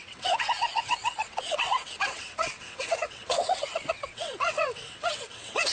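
People laughing in quick runs of short, high-pitched bursts that break off and start again several times.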